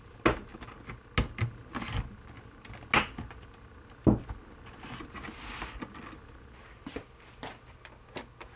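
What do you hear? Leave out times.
Plastic snap clips of a V7 D22W12 LCD monitor's case clicking and popping as a screwdriver blade pries them apart along the seam: a scatter of sharp clicks.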